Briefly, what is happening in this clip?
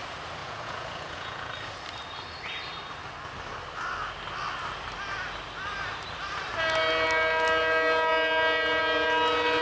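Bangladesh Railway diesel-electric locomotive approaching with a low engine rumble.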